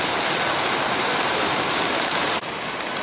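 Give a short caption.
Road flare burning on pavement.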